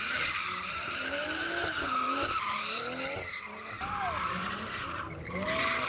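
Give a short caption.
BMW 3 Series sedan drifting on a skid pad: the engine revs up and down again and again while the rear tyres spin and squeal.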